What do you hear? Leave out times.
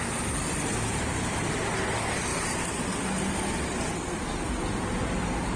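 Steady city street traffic: cars driving past on the road beside the pavement, a continuous noise of tyres and engines.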